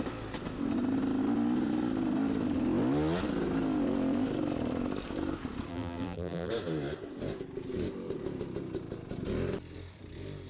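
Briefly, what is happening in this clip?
Dirt bike engine revving up and down with the throttle as it is ridden.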